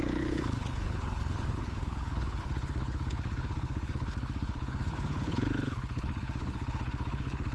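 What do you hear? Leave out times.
Dirt bike engine running steadily under the rider, its pitch rising and falling as the throttle is worked.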